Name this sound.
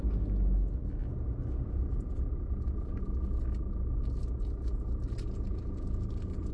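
car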